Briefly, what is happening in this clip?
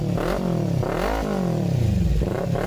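Kawasaki Ninja 300's parallel-twin engine idling through an aftermarket slip-on exhaust.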